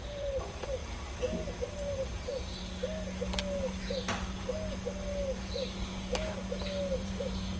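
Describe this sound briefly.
A pigeon cooing.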